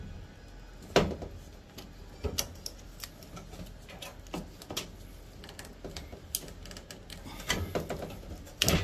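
Scattered light clicks and taps of plastic wire connectors being worked off the spade terminals of an LG front-loader's water inlet valve solenoids, at an irregular pace.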